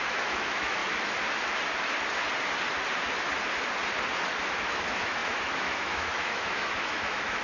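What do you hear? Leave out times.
Theatre audience applauding steadily.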